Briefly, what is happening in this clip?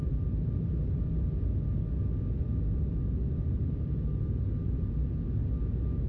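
Steady cabin noise of a regional jet airliner: engine hum and rushing air with a faint steady whine running through it.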